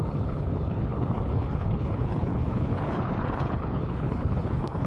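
Motorcycle riding along a road: steady engine and road noise, with wind buffeting the microphone.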